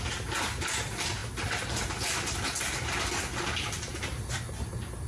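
Scattered light knocks and rustles of someone handling things around a kitchen, over a steady low hum.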